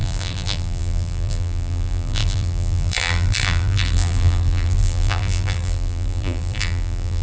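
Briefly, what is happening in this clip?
Steel parts of a folding welding table clinking and knocking as bolts, washers and legs are handled and fitted, with scattered sharp metallic clanks, some ringing briefly.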